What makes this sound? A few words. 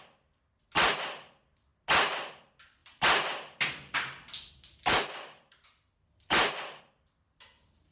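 pistol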